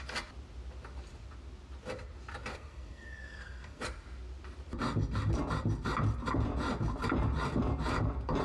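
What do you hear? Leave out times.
Spokeshave shaving a laminated wooden axe handle held in a vise.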